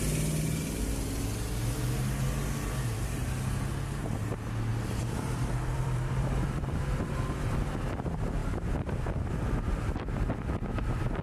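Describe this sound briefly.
Pickup engines accelerating side by side, heard from inside a 2010 Ford F-150's cab with the window down.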